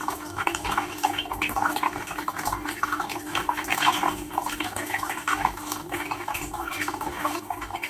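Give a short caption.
Small homemade tabletop rock fountain running: a thin stream of water trickling and splashing down artificial rock into its basin, with fine drips throughout and a steady low hum underneath.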